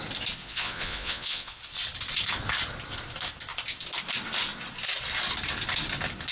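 Foil wrapper of a Pokémon trading-card booster pack crinkling and tearing as it is ripped open by hand: a faint run of small crackles.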